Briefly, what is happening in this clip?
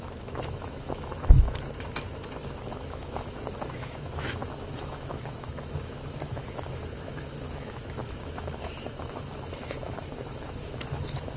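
Hot-pot broth bubbling steadily at the boil.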